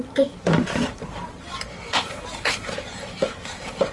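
Plastic kitchen containers and utensils knocking and clinking on a table as they are handled: six or so irregular sharp clacks, the loudest just under a second in.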